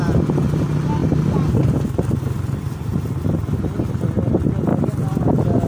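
Small motor vehicle's engine running steadily as it drives along a farm track, with a slight drop in level about halfway through.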